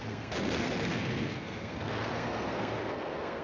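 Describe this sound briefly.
Landing-craft engines droning steadily, broken by loud explosions.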